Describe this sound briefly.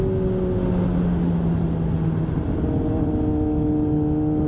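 Yamaha R6 sport motorcycle's inline-four engine running hard at high revs, its note rising and falling with the throttle, with brief breaks and re-rises at gear changes.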